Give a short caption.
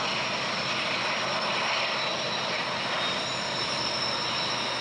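Norfolk Southern diesel-electric freight locomotives running past, their engines making a loud, steady drone that grows as they come close.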